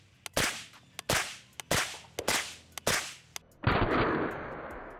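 Suppressed 9mm Kalashnikov-pattern carbine firing semi-automatically through a JK Armament solvent-trap suppressor running six baffles, shots about two-thirds of a second apart with small clicks between them. Near the end comes a louder burst of noise that fades over about a second and a half.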